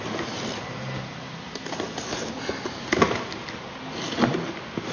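Plastic packing tape being peeled and ripped off a cardboard box, in scattered crackling tears with rustling of tape and cardboard between them.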